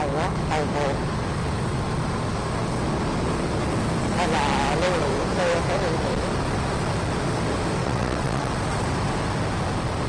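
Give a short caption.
Steady low rumble of a moving motorbike and the wind on it, riding in dense scooter and car traffic.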